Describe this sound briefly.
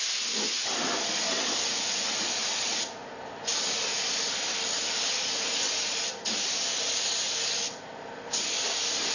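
Compressed-air gravity-feed paint spray gun spraying: a loud steady hiss of atomising air that breaks off for a moment several times as the trigger is let go and pulled again.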